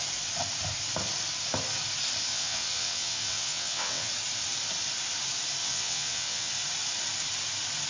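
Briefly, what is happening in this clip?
Prawns frying with onions in oil in a non-stick pan, a steady sizzle.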